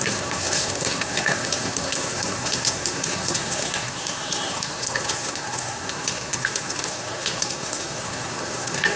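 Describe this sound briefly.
Oil gently sizzling with scattered small crackles around a rice-paper and egg pancake frying in a pan on turned-down heat, over a faint steady hum.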